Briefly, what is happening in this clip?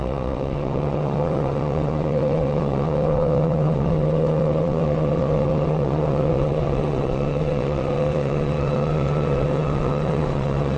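Steady highway driving noise at cruising speed beside a semi truck.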